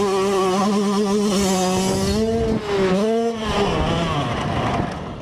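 Yamaha YZ125 two-stroke single-cylinder engine running at high revs under the rider, recorded on board. Its high, steady pitch dips briefly about three seconds in and climbs again, then falls and fades away to silence near the end.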